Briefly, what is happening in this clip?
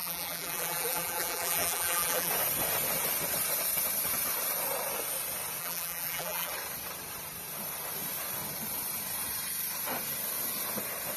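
A jet of water from a hose wand spraying onto a pickup truck's metal body and the wet ground, a steady hiss that swells as the spray moves, with a steady motor hum underneath.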